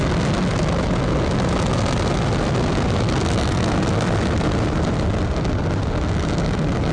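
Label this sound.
rocket engine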